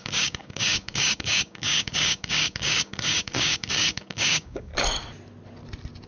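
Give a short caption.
Hand ratchet loosening cam cap bolts.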